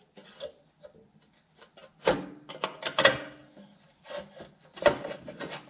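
Trim panel being fitted under a tractor's dashboard and fastened with a screwdriver: irregular clicks, knocks and scraping as the panel is pushed against the body, loudest about two seconds in and again about four and a half seconds in.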